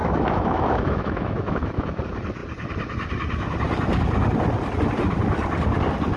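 Fichtelbergbahn narrow-gauge steam train running, heard from aboard: a steady dense rumble of the wheels and carriages, with some wind on the microphone.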